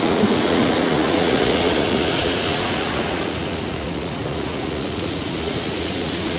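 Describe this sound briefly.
Ocean waves breaking and washing in.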